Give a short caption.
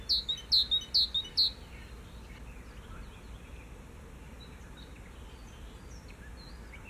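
A songbird singing clear, evenly repeated high notes in three phrases.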